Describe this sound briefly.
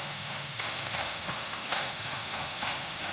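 Macaroni frying in oil in a pan, a steady sizzle, with irregular clicks and scrapes as it is stirred with chopsticks against the pan.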